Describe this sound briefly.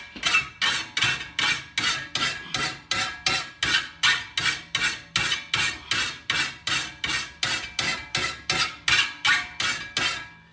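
A hand file rasping across the teeth of a steel brushcutter grass blade clamped in a vise, sharpening its cutting edges.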